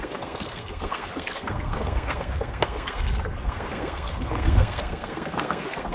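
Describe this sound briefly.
Kayak being paddled.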